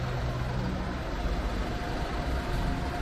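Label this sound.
bus engine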